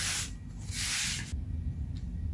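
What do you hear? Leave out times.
Paper bakery bag crinkling and crackling in the hands.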